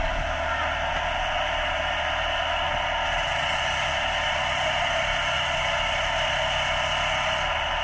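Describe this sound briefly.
Fire hose nozzle spraying water, a loud steady hiss.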